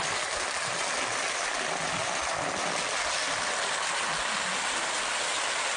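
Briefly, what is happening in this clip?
A long string of firecrackers going off in a continuous, rapid crackle. It holds steady and loud throughout.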